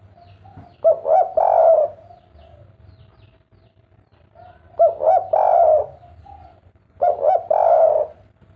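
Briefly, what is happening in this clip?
Spotted dove cooing in the three-note 'kuk 3' style.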